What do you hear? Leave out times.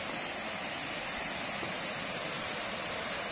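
Steady rush of a waterfall and river water pouring over rocks, growing slightly louder as the rapids get closer.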